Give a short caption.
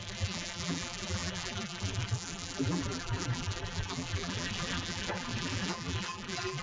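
Cabbage and sliced meat stir-frying in a wok over a gas flame.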